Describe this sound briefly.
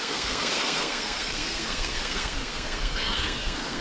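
Steady rush of a mountain stream and small waterfall, with occasional rustling of a bivvy bag being climbed into.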